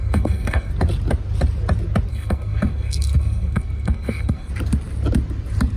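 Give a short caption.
Hand mallet tapping Stolperstein memorial stones, small brass-plated blocks, level into the paving.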